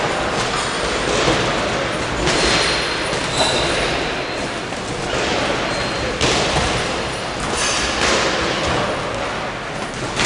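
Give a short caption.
Boxing gloves landing in sparring: irregular thumps and slaps of punches on gloves and headgear, echoing in a large gym hall over background voices, with a few brief high squeaks.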